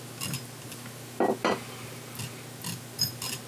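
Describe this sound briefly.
Butter knife spreading butter along a cob of cooked corn: faint scraping and light clicks of the blade over the kernels.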